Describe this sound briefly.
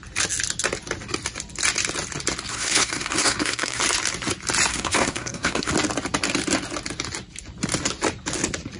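Plastic wrapper of a football trading-card pack crinkling and tearing as it is pulled open by hand, with many sharp crackles.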